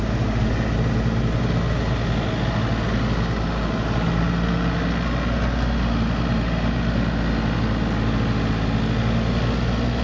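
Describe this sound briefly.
Yanmar EF393T four-wheel tractor's diesel engine running steadily while it drives a rotary tiller through wet paddy soil, its low hum wavering slightly in pitch under the load.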